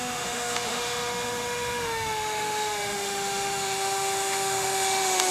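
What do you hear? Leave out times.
Radio-controlled model gyrocopter's motor and propeller droning in flight with a steady pitched tone.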